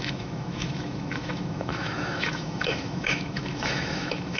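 Two forks shredding slow-cooked pork shoulder on a glazed platter: soft tearing of the tender meat, with a few sharp clinks of the forks against the platter, the loudest about three seconds in and two more near the end.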